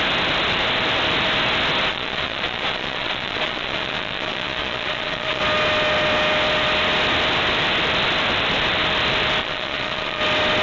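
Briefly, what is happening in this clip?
Onboard recording from a ParkZone F-27C Stryker RC flying wing in flight: a loud, steady rush of airflow over the camera's microphone, with the thin whine of its electric pusher motor.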